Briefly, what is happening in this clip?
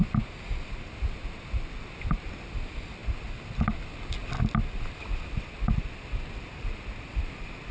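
Uneven low knocks, rubbing and water sloshing close to the microphone, with short sharp clicks now and then, while a fly rod is held bent under the pull of a hooked fish.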